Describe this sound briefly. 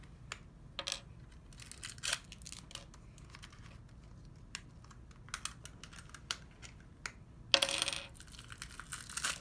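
Plastic wrapper being peeled and torn off a hard plastic LOL Surprise Confetti Pop ball: light clicks and taps on the plastic shell.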